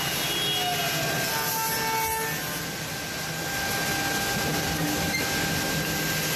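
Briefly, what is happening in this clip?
CNC double-head tenoning machine's milling spindles running with a steady high whine while cutting tenons into a wooden workpiece.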